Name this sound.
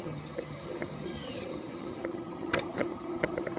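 songbird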